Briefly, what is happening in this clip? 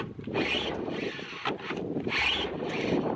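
Ski-Doo Legend snowmobile pull-started by its recoil cord.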